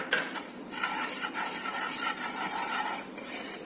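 A spoon stirring dry semolina in a pan: a steady gritty scraping of the grains against the pan, with a few light knocks of the spoon near the start. The semolina is being dry-roasted with no oil or ghee.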